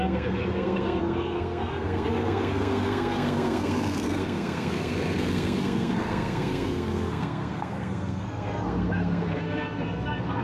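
A pack of street stock race cars running at racing speed around a short oval. The engines and rushing noise swell about four to six seconds in as the cars pass nearest, then ease off again.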